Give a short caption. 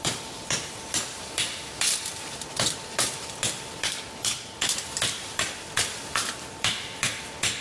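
A tactical bayonet chopping at the base of a small hazel sapling.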